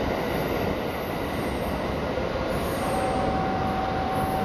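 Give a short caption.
Limited express electric train pulling out of the station, a steady loud rumble of wheels and running gear as it moves away.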